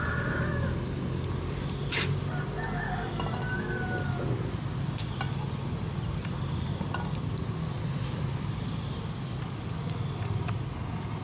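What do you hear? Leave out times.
Dry bamboo sticks and grass being handled and snapped while a small cooking fire is built, heard as scattered sharp snaps. Under them runs a steady high insect chirr, with a few short bird calls.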